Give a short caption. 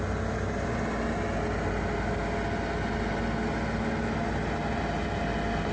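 Diesel engine of heavy earthmoving machinery running steadily at a held pitch.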